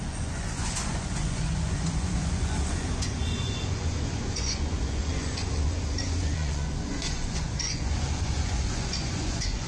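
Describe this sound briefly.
A metal spatula clinking and scraping on a flat griddle: a dozen or so sharp scattered clinks as the egg dosa is cut, lifted off and the griddle scraped clean, over a steady low rumble.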